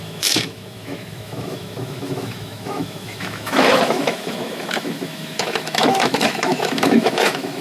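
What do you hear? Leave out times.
Handling noises.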